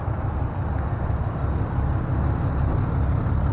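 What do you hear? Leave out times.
Truck engine running as the hotshot rig rolls slowly through a truck stop.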